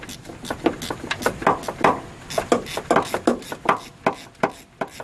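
Ratchet wrench clicking in short, irregular runs while spark plugs are tightened down, the loudest clicks about one and a half seconds in.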